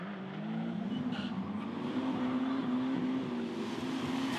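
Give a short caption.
Drift cars sliding sideways: engines revving hard, their pitch swinging up and down as the throttle is worked, over the screech of spinning tyres.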